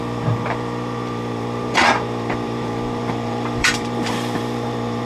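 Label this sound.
shop jack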